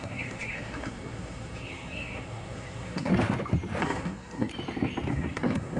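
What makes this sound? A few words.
generator housing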